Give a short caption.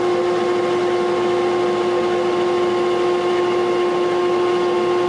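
Wood lathe running with a steady motor whine while a hand-held turning tool cuts a spinning wooden handle blank.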